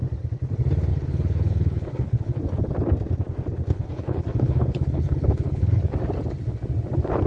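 Polaris RZR side-by-side's engine running steadily as it drives over a dirt trail, with some wind on the microphone.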